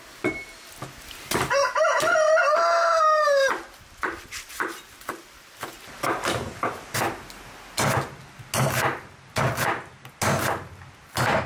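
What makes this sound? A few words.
rooster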